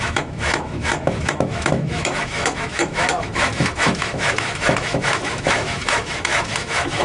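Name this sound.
machete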